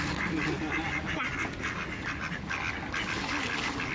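Mallard ducks quacking repeatedly in short calls.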